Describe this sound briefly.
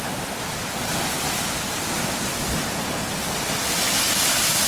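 Pacific surf breaking and washing over lava rock and a sandy beach: a steady rushing wash.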